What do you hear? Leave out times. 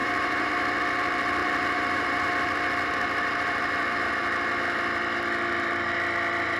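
Motorcycle riding on a wet road: the engine runs steadily under a loud rush of wind over the microphone.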